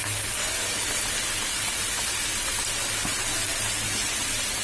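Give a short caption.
Hot oil sizzling steadily as small balls of ground chana dal batter deep-fry in a pan.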